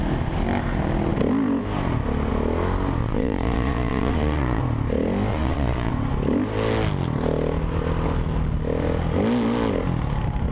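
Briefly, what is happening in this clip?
Supermoto motorcycle engines being ridden, the revs rising and falling again and again as the throttle is opened and closed.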